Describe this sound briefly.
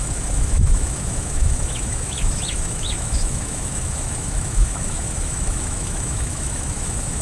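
Rural outdoor ambience: a steady high-pitched insect drone over a low rumble.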